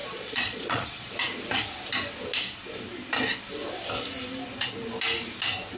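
A metal spoon scraping and knocking against a stainless steel pan while stirring chicken, onion, garlic and tomato sautéing in a little oil, with a light sizzle underneath. The knocks come irregularly, about one every half second.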